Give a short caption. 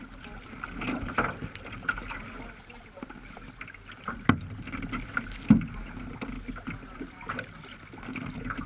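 Sea water sloshing and splashing against a sea kayak's bow as it moves through light chop, in uneven surges, with a few sharp knocks.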